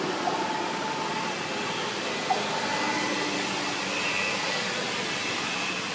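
Steady outdoor background hiss, with two faint ticks about half a second and two seconds in.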